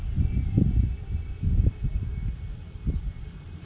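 Wind buffeting an outdoor microphone: an uneven low rumble that swells and fades in gusts.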